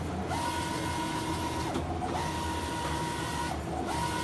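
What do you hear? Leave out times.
Wide-format inkjet printer at work, its print-head carriage sweeping back and forth across the paper.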